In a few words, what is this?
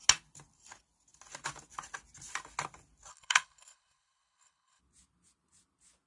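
paintbrush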